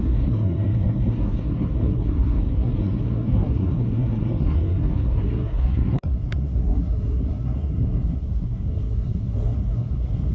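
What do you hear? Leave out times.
Steady low rumble of a moving passenger train heard from inside the coach: wheels running on the rails and the coach's running noise.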